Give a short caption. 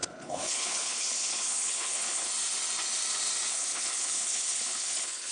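Plasma cutter's arc hissing steadily as the torch cuts thin steel plate, running on the machine's built-in compressor air. The hiss drops out briefly a few times.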